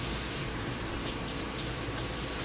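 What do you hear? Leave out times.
Harbor Freight double-action, suction-feed airbrush spraying paint: a steady hiss of air and atomised paint.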